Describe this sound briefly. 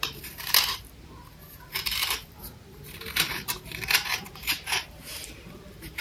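Slate cubes being scraped and rubbed during cleaning: a faint series of short scratching strokes at irregular intervals.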